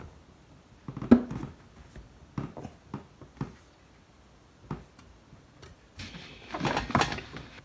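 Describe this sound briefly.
Sheet-metal stovepipe being pressed and squeezed to close its snap-lock seam: scattered light clicks and knocks of the metal.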